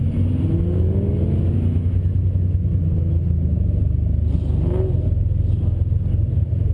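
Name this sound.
car engine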